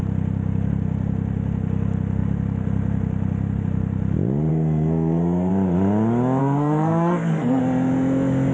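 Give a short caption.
Triumph Trident 660's three-cylinder engine through a Blackwidow 200mm aftermarket exhaust while riding.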